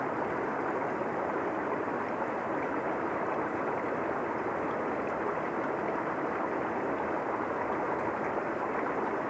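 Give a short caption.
Steady rush of running water, an even noise with no breaks or changes.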